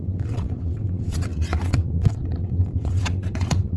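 Baseball trading cards being flipped through by hand, card stock sliding and snapping against card stock in a string of light, sharp, irregular flicks.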